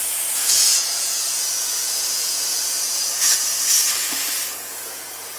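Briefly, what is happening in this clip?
Vacuum cleaner running steadily.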